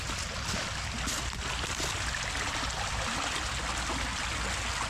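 Floodwater running in a steady rush, with a low rumble underneath and a few sharp clicks about one and a half seconds in.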